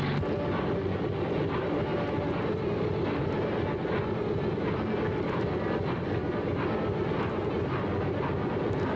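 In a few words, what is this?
steam locomotive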